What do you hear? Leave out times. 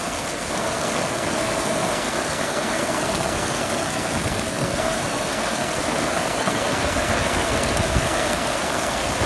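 Thunderstorm downpour: heavy rain pouring onto paving and puddles, a dense, steady hiss with no let-up.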